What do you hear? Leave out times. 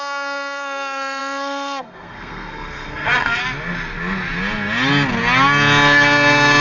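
Two-stroke snowmobile engines revving hard in deep snow. The pitch rises and falls as the throttle is worked.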